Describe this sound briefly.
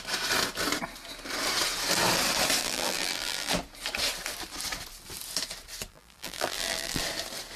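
A cardboard shipping box being unpacked: uneven bursts of rustling, crinkling and tearing as the tape and flaps are worked open and the plastic and styrofoam packing inside is handled.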